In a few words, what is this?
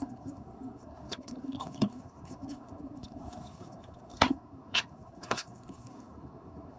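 handling noise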